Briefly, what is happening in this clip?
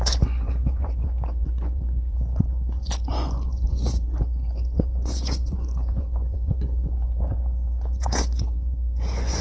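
A person eating spicy stir-fried instant noodles with chopsticks: loud slurps of noodles in short clusters, with chewing in between.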